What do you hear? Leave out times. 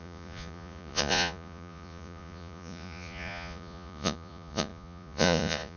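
Several sharp knocks over a steady low rumble.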